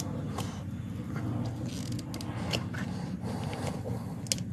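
Flat-blade screwdriver prying the plastic back cover off a fog light housing sealed with silicone: faint scattered clicks and scrapes of plastic, with a couple of sharper clicks, the loudest near the end.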